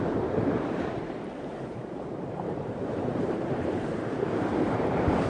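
Sailboat's hull driving through choppy sea under sail: water rushing and splashing along the bow, with wind buffeting the microphone. The sound eases a little about one and a half seconds in and swells again toward the end.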